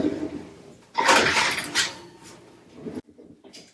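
An oven door being handled and a metal baking sheet of cookies pulled out over the oven rack: a few clatters and scrapes, the loudest a little over a second in.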